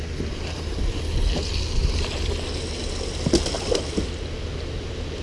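Wind rumbling on the microphone over water lapping at a small boat, with a few light knocks and clicks about halfway through.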